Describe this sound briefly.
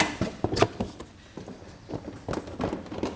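A 2021 Chevrolet Spark's plastic front bumper fascia being pulled away by hand, with a string of irregular clicks and snaps as its retaining clips release.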